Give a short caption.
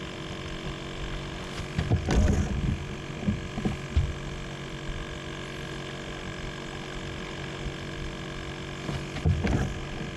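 Small fishing boat sounds.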